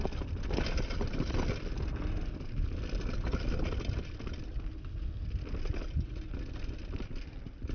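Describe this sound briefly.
Mountain bike descending a rocky dirt trail at speed: a steady rumble of wind on the microphone mixed with tyres on dirt and stones. The bike rattles and knocks over bumps.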